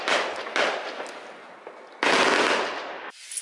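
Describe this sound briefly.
New Year's fireworks going off: a rapid, overlapping volley of bangs and crackles.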